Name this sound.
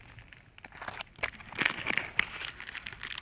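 plastic bag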